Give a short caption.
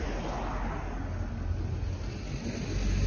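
A vehicle passing close by.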